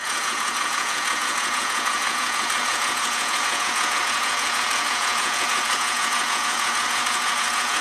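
Small budget sewing machine with its cover off, running steadily under power: an even, loud motor buzz from its small motor and all-plastic gears, starting at once and holding a constant pitch.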